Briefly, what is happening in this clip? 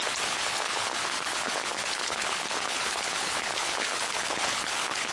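Steady rain, with many close individual raindrops striking distinctly over an even hiss of falling rain.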